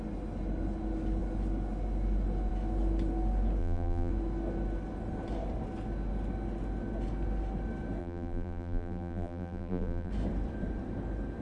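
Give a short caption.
Electric train running along the line: a heavy low rumble of wheels on rail with a steady whine that rises slightly in pitch.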